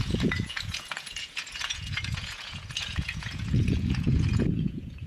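Loose flat scree rocks clinking and clattering against each other under a climber's steps and hands as he descends over them. There are many small sharp clinks, and a low rumble underneath that grows near the end.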